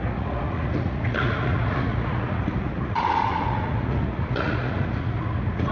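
Pickleball rally: sharp hollow pocks of paddles striking the plastic ball, about five hits at uneven spacing, each ringing briefly in the large hall over a steady low hum.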